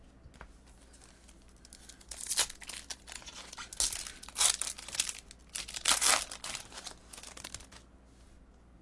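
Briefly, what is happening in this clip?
Trading-card pack wrappers being torn open and crinkled, in two bouts of crackly rustling.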